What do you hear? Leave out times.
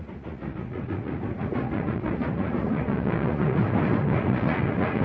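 Steam-hauled passenger train running by: the locomotive's steam and exhaust with a rhythmic clatter of wheels over the rails.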